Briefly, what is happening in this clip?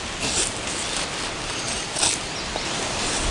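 Fixed-blade bushcraft knife shaving curls down a wooden stick to make a feather stick: faint scraping strokes with a few sharp clicks.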